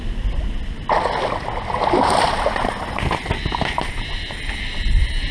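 Water splashing and sloshing for about three seconds, with several sharp slaps: a hooked fish thrashing at the surface as it is reeled in to the bank.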